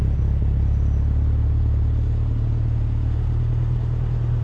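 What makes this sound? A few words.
car engine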